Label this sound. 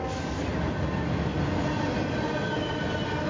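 freight train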